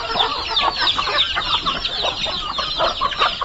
Sound effects > Animals
250719 084648 PH Roosters chickens and chicks outdoor
Roosters, chickens and chicks, outdoor. Recorded in the surroundings of Santa Rosa (Baco, Oriental Mindoro, Philippines)during July 2025, with a Zoom H5studio (built-in XY microphones). Fade in/out applied in Audacity.
chicken, atmosphere, rooster, field-recording, farm, chick, feeding, chickens, soundscape, poultry, outdoor, Philippines, countryside, Santa-Rosa, roosters, feed, chicks, ambience